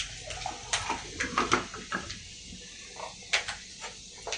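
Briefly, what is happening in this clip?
Fenugreek seeds frying in hot oil in a kadai: a steady high sizzle with frequent sharp crackles and pops through it.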